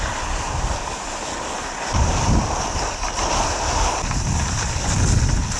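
Cross-country skis and poles scraping and gliding over snow as skiers set off at a mass start, a loud steady rushing noise with irregular low thumps of wind buffeting the microphone.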